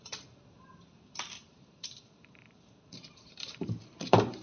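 Light clicks and clinks of cut CD pieces being handled on a table, scattered at first, then a busier run of clicks and a couple of louder knocks about three and a half seconds in as a hand presses on the CD-covered dress.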